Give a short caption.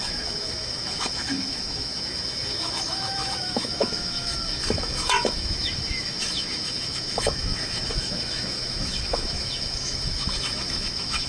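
Steady high-pitched insect chorus, with a few sharp knocks or clicks.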